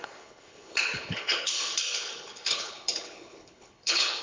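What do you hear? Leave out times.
Light metallic clinking and scraping in several short bursts: a bolt being fitted and threaded by hand into the metal cross brace and base of a gondola shelving upright.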